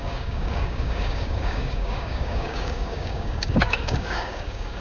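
Wind rushing over a camera's microphone on a moving road bike: a steady low rumble, with a few faint clicks about three and a half seconds in.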